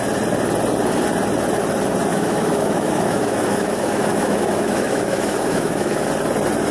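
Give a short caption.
Rescue helicopter overhead at close range, its rotor and engine running at a steady, loud level with a fast, even rotor chop.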